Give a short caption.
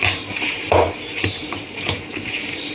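Hand folding thick cake batter in a ceramic bowl: quiet squishing broken by a handful of sharp clicks from the bangles on the wrist knocking together and against the bowl.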